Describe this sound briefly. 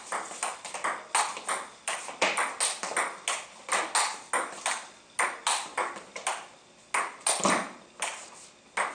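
Table tennis rally.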